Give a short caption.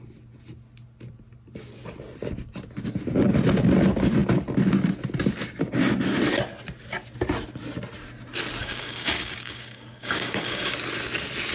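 Bubble wrap and a cardboard box being opened and unwrapped.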